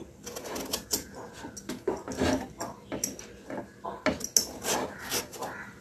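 Hand-held vegetable peeler scraping strips of skin off a white pumpkin (ash gourd), in quick, irregular strokes several times a second.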